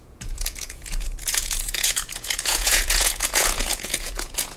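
Foil wrapper of a 2021 Topps WWE Women's Division trading card pack crinkling and tearing as it is ripped open by hand. It makes a dense crackle that starts about half a second in, is loudest in the middle, and stops just before the end.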